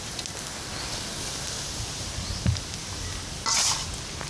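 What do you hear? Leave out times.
Hands working salted tilapia in an aluminium basin and laying the fish on a wire grill.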